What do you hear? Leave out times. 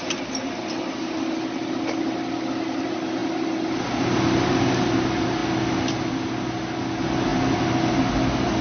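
Heavy scrap-handling machinery running.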